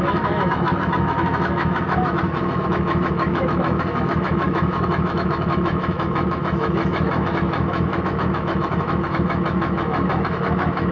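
Boat engine running steadily at an even speed throughout.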